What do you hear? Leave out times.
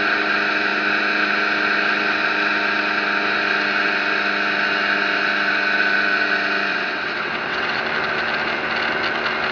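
Powered paraglider trike's engine and propeller revving up and down in repeated short throttle bursts.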